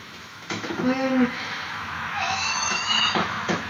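A short, low "hmm" hum from a woman thinking about a second in, then a faint, high-pitched squeak near three seconds and a couple of small clicks.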